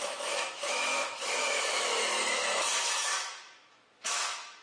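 Cordless power driver driving a 2.5-inch self-drilling screw into a galvanized steel C-channel. The tool starts in short bursts, then runs steadily for about two seconds as the screw drills through the steel, winds down, and gives one more short burst about four seconds in.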